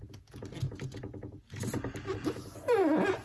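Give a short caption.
Origami paper being handled and pressed into folds on a tabletop: rustling, taps and scrapes of the paper and hands. Short wordless vocal sounds come in.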